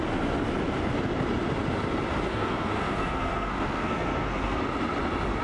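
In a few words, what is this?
freight train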